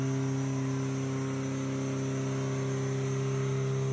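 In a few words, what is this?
car engine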